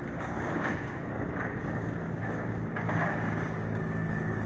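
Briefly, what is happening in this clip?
Caterpillar tracked excavator's diesel engine running while its grapple picks through broken concrete, with repeated crunches, knocks and scraping of concrete and metal throughout.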